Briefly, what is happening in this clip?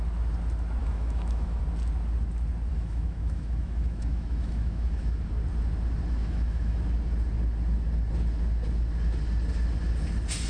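Diesel-electric freight locomotives running past close by.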